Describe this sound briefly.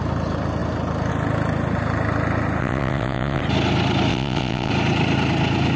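Mahindra tractor's diesel engine running steadily under load.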